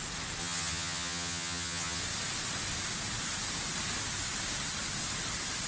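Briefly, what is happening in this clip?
Steady rush of a waterfall pouring down onto rocks and a shallow pebbly pool at close range, with spray spattering down.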